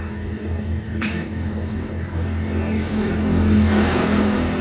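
A steady low mechanical hum, with a single sharp click about a second in and a rise in rushing noise around the middle of the last two seconds.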